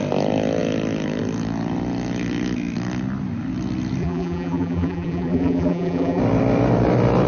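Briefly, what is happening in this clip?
Small go-kart engines buzzing as a pack of karts laps a dirt oval.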